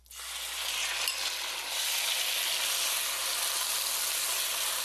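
Marinated chicken strips hitting hot oil in a wok and sizzling, the hiss starting about a third of a second in, building, then holding steady as the pieces are stirred with a wooden spatula. One light knock sounds about a second in.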